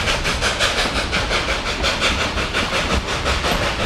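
Narrow-gauge steam train running, heard from an open car at the rear: a rapid, even beat, about six a second, over a steady rumble.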